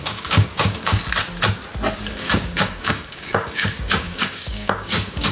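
Knife chopping spring onion: a run of quick, sharp strikes, about three or four a second, somewhat irregular.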